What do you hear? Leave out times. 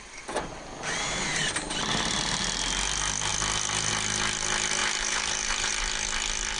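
Cordless drill driving screws into corrugated steel roof sheeting.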